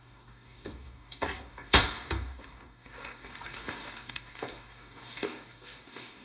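Small hard parts clattering and a plastic parts bag rustling as they are handled, with a few sharp knocks about one to two seconds in, the loudest about one and a half seconds in, then lighter clicks.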